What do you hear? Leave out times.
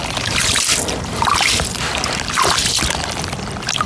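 A bare hand splashing and scooping in the slush-filled water of a freshly augered ice hole, feeling how thick the ice is.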